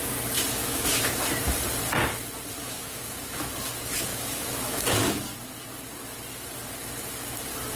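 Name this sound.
cookware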